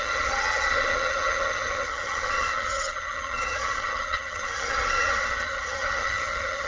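Tamiya 1:14 Mercedes-Benz Arocs RC model truck running slowly, its MFC-01 sound unit playing a steady simulated diesel truck engine through a small on-board speaker.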